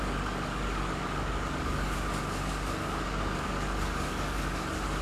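Crane engine running steadily as it lifts a cut-out road section, a low drone with a steady whine above it.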